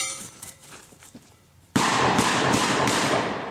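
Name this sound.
shotgun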